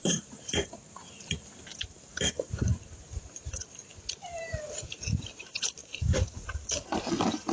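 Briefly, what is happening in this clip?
A person eating spaghetti close up: irregular wet chewing and slurping of noodles.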